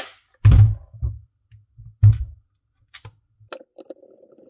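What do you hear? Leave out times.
Knocks, clunks and scrapes of a cordless jigsaw's plastic housing and metal gearbox parts being handled and fitted together during reassembly.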